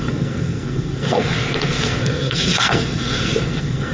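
Sheets of patterned scrapbook paper rustling and sliding over the layout as they are handled and laid in place: a few soft, brief rustles, the most distinct about three-quarters of the way through.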